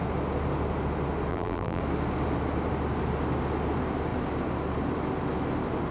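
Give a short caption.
Shantui crawler bulldozer's diesel engine running steadily under load as the dozer pushes a pile of wet earth.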